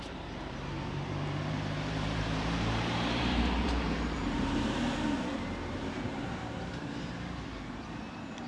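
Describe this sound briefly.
A motor vehicle drives past on a city street.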